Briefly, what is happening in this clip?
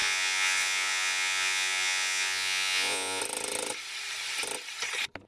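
Steady hissing from a heating tool warming a turbocharger bypass-valve part so that it shrinks onto its shaft.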